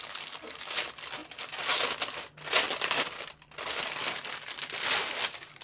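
Thin clear plastic packaging bag crinkling in irregular bursts as it is opened and a canvas cosmetic bag is pulled out of it.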